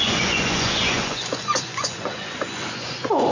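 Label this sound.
birds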